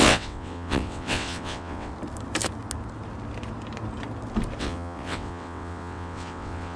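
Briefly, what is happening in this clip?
Clicks, rustles and knocks of a 1/5-scale RC rally car's plastic body shell being handled, pulled off the chassis and set down.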